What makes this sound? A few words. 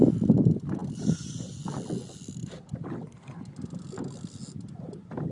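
fishing reel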